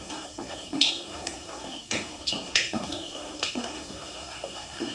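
Small wire whisk stirring a thick rice-flour and pumpkin batter in a stainless steel bowl. Irregular wet slaps and squelches come about twice a second, some with a light clink of metal on the bowl.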